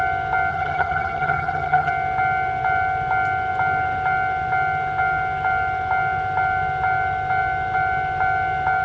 On the railroad crossing, The train runs through, Traffic sound
Zoom H2n MS+XY